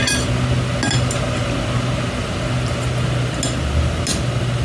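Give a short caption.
Spoon and fork clinking against a ceramic plate and a glass bowl in about eight sharp, separate clinks.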